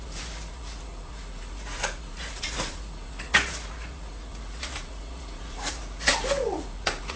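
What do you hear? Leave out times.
Irregular clicks, knocks and rattles of a baby jumper's metal tube frame being handled and unwrapped, as cardboard packing is pulled off the tubes.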